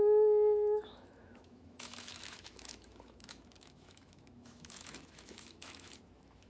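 A held sung note ends about half a second in. Then come several short, crisp, crunchy bursts of close-miked chewing on a mouthful of salad.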